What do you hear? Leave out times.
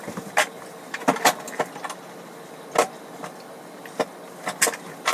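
Handling noise close to the microphone: scattered sharp clicks and soft knocks.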